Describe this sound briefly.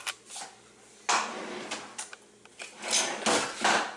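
A wooden kitchen drawer being pulled open and handled, with knocks and rattling.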